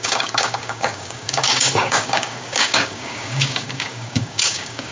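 Stamping with a clear acrylic stamp block: an irregular run of light, sharp clicks and taps as the block is handled, knocked against the ink pad and paper and pressed onto the card.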